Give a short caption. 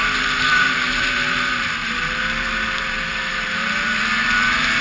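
2007 Polaris Dragon 700's two-stroke twin engine running at trail speed.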